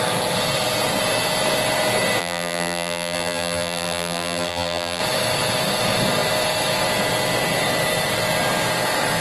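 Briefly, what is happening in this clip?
Epilog laser cutter running as it cuts a face-shield headband.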